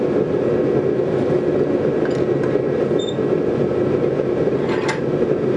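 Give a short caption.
Stick welder's arc crackling steadily as beads are run on the corners of a stacked steel billet to hold the layers tight for forge welding.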